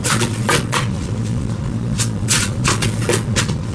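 A deck of large tarot cards being shuffled by hand: an irregular run of soft card slaps and flicks, several a second.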